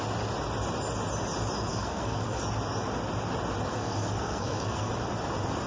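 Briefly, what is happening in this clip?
Wind rustling through a clump of bamboo leaves: a steady, even hiss, over a low steady hum. Faint high chirps sound a few times.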